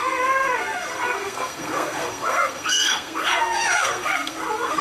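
A four-day-old Barbado da Terceira puppy crying with wavering, high-pitched squeals while it is handled, with a sharper, louder yelp about three seconds in.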